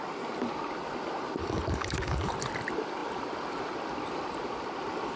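Water sloshing and splashing in a plastic Garrett Gold Trap gold pan as it is swirled, in a short burst about one and a half seconds in, over the steady rush of a shallow creek.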